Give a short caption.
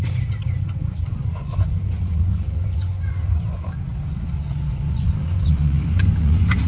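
Scattered small clicks and taps of snail shells and a wooden pick as steamed snails are picked out and eaten, over a constant low rumble.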